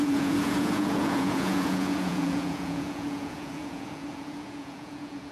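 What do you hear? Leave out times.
Red Deutsche Bahn double-deck regional train pulling into the platform and braking.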